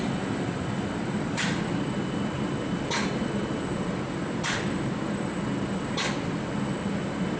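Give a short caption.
Micro-gravure roll-to-roll coating machine running with a steady low hum and a thin high whine.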